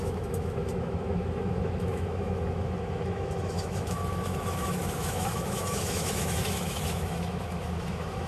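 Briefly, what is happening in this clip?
Case IH sugarcane harvester's diesel engine running steadily under load as it cuts and chops cane, with the engine of the tractor pulling the infielder wagon alongside; a loud continuous mechanical drone.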